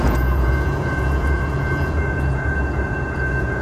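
Railroad grade-crossing warning bell ringing as a steady high tone, over the low rumble of an approaching diesel train.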